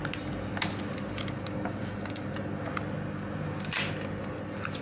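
Small clicks and scrapes of metal tweezers working at a laptop motherboard to unplug the battery connector, with a louder click about four seconds in, over a faint steady hum.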